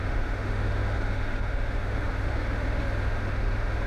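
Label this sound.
motorcycle engine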